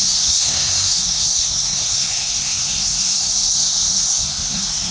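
Steady high-pitched chorus of summer insects.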